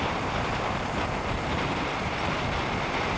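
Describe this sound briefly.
Steady wind and road rush from riding a motorcycle in traffic, with vehicle horns honking over it.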